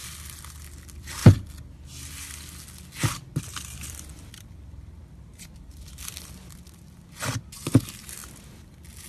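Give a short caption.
Hands squishing and stretching thick slime.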